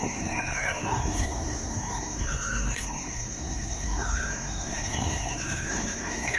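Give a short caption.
Forest birds calling with many short, falling chirps over a steady, high insect drone.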